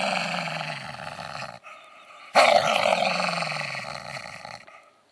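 An animal roaring twice, each roar about two seconds long and falling in pitch, in the manner of the MGM lion's roar, set to a snarling dog.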